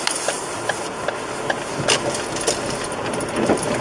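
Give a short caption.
A car collision on a highway.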